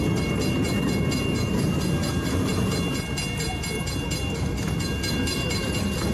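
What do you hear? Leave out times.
Children's kiddie train ride running on its small rail track.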